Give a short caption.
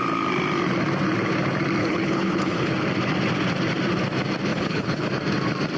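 Vintage motorcycle engines running with a steady, rapid firing pulse.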